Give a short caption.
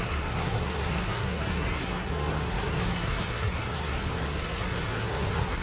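New Holland CR twin-rotor combine harvesting corn, running steadily: a deep, even engine hum under a constant rushing noise from the machine at work.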